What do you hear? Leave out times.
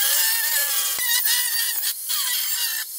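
Angle grinder cutting steel sheet in short passes, its whine dipping and rising as it loads up and stopping several times.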